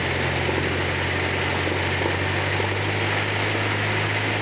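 Single-engine Cessna's piston engine and propeller running steadily at low power during the post-landing taxi, a constant low drone heard from inside the cabin.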